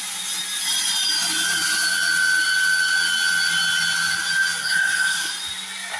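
Electric drum grater running and grating peeled raw potatoes: a steady motor hum with a whining, rasping grate on top that gets louder through the middle as the potatoes are pushed against the drum.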